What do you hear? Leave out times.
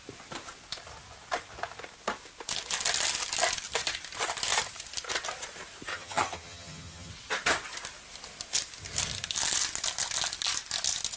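Wrapping on a trading-card box being torn and crinkled in quiet, irregular crackles and short tears, ending with a foil card pack being torn open.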